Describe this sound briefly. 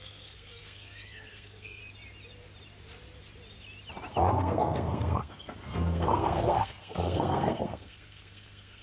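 Iberian wolves snarling and growling in three short, loud bouts.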